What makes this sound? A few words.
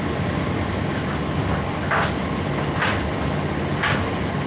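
tumble dryer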